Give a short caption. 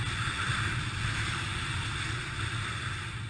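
Kite buggy running fast over wet sand: a steady rush of wind on the microphone with the rumble and hiss of the wheels on the wet beach.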